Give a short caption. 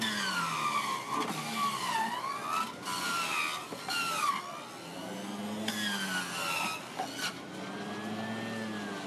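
An electric centrifugal juicer motor whines as pieces of white bitter melon are pushed into its chute. Its pitch swoops down under each load and climbs back up, over and over.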